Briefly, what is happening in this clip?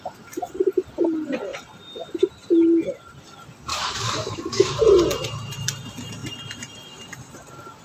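A flock of domestic pigeons cooing over and over in short low calls.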